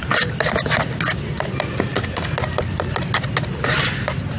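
Quick, irregular clicks and taps, about five a second, from adding duck egg white to the soaked pellet fish-bait mix and working it by hand, with a brief soft rustle near the end.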